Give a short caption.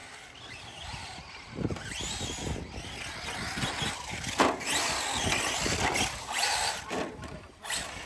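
Electric RC cars running on a dirt track, their motors whining up and down with the throttle over the scrabble of tyres on dirt, with a few sharp knocks.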